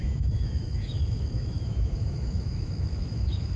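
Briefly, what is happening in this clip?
Outdoor summer ambience: a steady high insect drone, with faint short bird chirps now and then over a constant low rumble.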